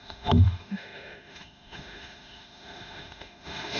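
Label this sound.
axe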